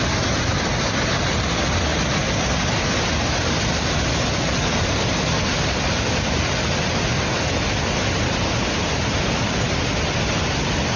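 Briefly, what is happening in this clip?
The Paterson Great Falls of the Passaic River, a wide waterfall in heavy flow, pouring over its rock ledges: a constant, even rush of falling water.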